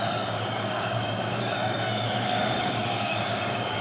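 Basketball arena during live play: a steady crowd din, with the ball and players' shoes on the hardwood court.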